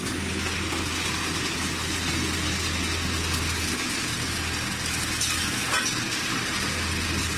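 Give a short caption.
Automatic paper straw multi-pack wrapping machine running with a steady mechanical hiss and hum.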